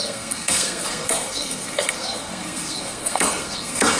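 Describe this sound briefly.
Knife blade striking a wooden chopping block while beef is cut: about half a dozen sharp knocks at uneven intervals.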